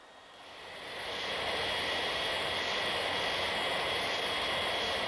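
Jet airliner engines, swelling up over the first second or so and then holding steady with a high-pitched whine over the roar; the sound cuts off abruptly at the end.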